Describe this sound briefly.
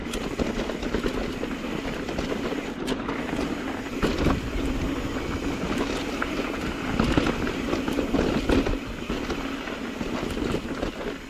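Mountain bike rolling fast down a dirt and rocky singletrack: steady tyre and wind noise with frequent sharp knocks and rattles as the bike hits rocks and bumps.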